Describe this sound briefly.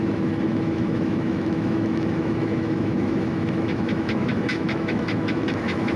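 Tow truck driving at highway speed: steady engine and road noise with a low hum.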